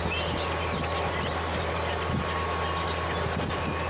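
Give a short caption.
Birds calling: many short, high chirps and brief sliding call notes scattered throughout, over a steady low hum.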